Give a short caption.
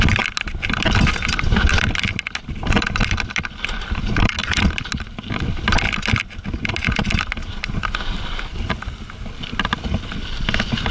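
Mountain bike descending a dirt trail at speed: a steady rush of tyre and wind noise with frequent rattling knocks and clatters from the bike and chain as it rolls over rocks and bumps.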